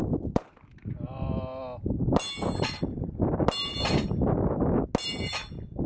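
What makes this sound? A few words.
pistol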